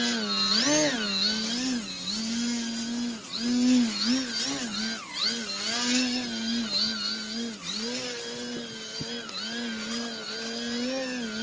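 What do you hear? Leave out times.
Electric RC model aircraft motor whining, its pitch rising and falling continually with the throttle, over a thin steady high-pitched whine.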